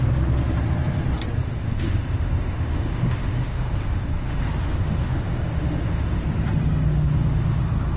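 Heavy truck's diesel engine and drivetrain running at low speed, heard from inside the cab as a steady low drone, with a couple of faint clicks about a second and a half and two seconds in.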